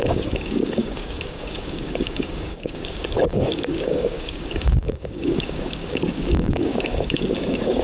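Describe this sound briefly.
Muffled, irregular underwater rumbling and gurgling of water moving around a submerged camera, with scattered short clicks and knocks.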